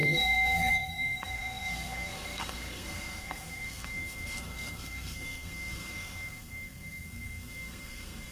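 A small Buddhist altar bowl bell rings out after being struck, a few clear high tones slowly fading away, the lowest dying out about seven seconds in. A chanting voice ends right at the start.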